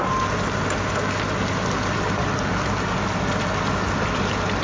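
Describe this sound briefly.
Walnut-and-milk halwa mixture bubbling and sizzling in a non-stick pan over high heat while being stirred with a silicone spatula.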